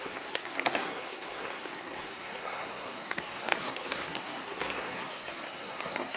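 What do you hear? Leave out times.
Steady rain falling through leafy forest, with scattered sharp drops ticking close by.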